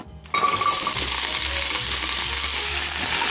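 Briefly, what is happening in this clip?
Chopped onion and green chilli stir-frying in oil in a frying pan.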